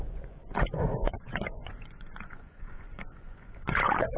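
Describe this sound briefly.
Muffled underwater sound picked up through a submerged camera: water swirling and gurgling around the diver, with scattered sharp clicks and knocks.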